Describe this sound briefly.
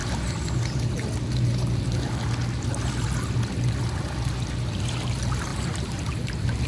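Shallow river water trickling and lapping over stones.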